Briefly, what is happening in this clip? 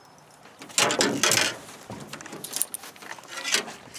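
Knocks, clatter and rustling from gear and handling in an aluminum jon boat.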